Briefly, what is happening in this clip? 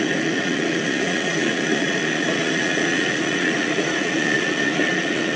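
An N-gauge model E 44 electric locomotive moving off along the layout track, pulling its train.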